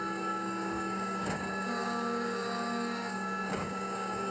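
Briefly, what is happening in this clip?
Mazak Integrex multitasking CNC machine drilling holes in the face of a toothed metal pulley.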